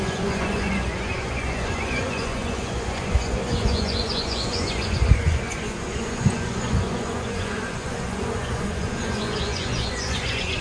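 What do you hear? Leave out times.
Honeybees buzzing in a steady hum around open hives and freshly cut honeycomb.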